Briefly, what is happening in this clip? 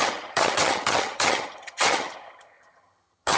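Pistol fired in rapid strings of shots, with short pauses between strings.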